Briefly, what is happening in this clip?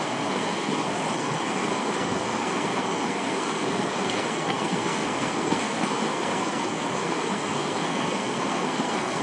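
Steady, unbroken rushing of running water, like a mountain stream.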